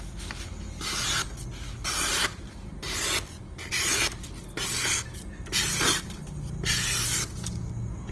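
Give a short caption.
Japanese kitchen knife blade slicing through sheets of paper in a sharpness test.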